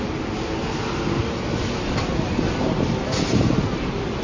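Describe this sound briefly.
Hong Kong double-decker electric tram running along its track, heard on board: a steady rumble and rattle of the car body and wheels on the rails, with several sharp clacks.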